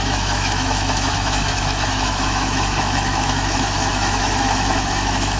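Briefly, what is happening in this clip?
Kubota MU4501 tractor's four-cylinder diesel engine running steadily under load, driving a rotary tiller through the soil.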